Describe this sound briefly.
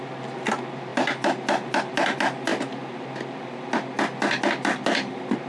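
A hammer tapping a chisel again and again to drive it under an old metal latch plate on a Singer Featherweight's case. The sharp metal taps come irregularly, some singly and some in quick runs, over a steady low hum.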